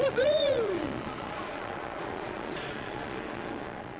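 A shout from a spectator whose pitch rises and then falls, about half a second in, followed by steady background crowd noise in the arena.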